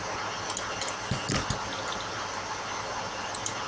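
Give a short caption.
Scattered clicks of a computer mouse and keyboard as a drawing is made and a letter typed.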